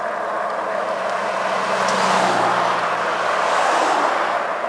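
Two oncoming vehicles, the second a pickup truck, passing close by one after the other: their tyre and engine noise swells and fades about two seconds in and again about three and a half seconds in.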